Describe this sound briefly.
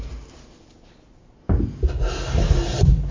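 Hand plane cutting shavings from a red oak board in quick back-and-forth strokes, each stroke a scraping swish of the blade on the wood.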